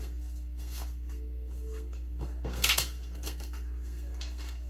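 Paper dollar bills being counted by hand: soft rustles and flicks as notes are peeled off the stack one at a time, with a louder cluster of flicks about three seconds in. A steady low hum runs underneath.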